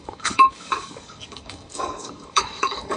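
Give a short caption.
Eating at a meal: soft chewing with scattered small clicks and taps of a dish.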